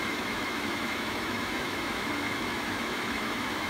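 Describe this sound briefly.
Steady, even background hiss with a faint high whine running through it, like a fan or other machine running in the room.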